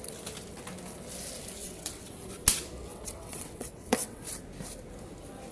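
Protective plastic wrapping being peeled and crinkled off a new electric scooter: scattered rustling crackles, with two sharper snaps about two and a half and four seconds in.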